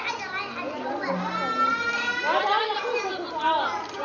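Children's voices chattering and calling out, with one long, high-pitched shout about a second in.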